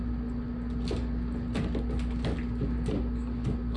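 Steamed blue crab shells being cracked and picked apart by hand: a series of short, irregular cracks and clicks over a steady low hum.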